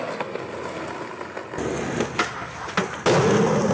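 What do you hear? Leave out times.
Skateboard wheels rolling over concrete, with sharp wooden clacks of the board popping and landing.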